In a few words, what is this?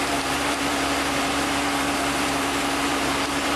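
spray can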